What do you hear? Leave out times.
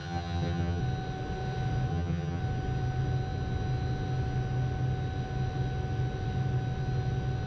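Refrigeration vacuum pump running steadily while it evacuates a mini-split line set, a constant low hum with a steady high whine over it.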